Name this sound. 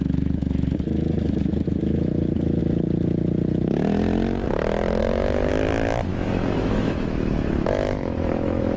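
ATV engine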